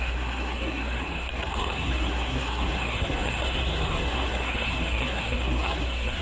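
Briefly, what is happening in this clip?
Diesel shunting locomotive running slowly along the line.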